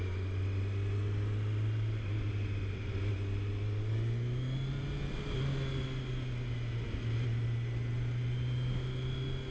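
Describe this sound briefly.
Kawasaki Z900's inline-four engine running while the motorcycle is ridden at low speed.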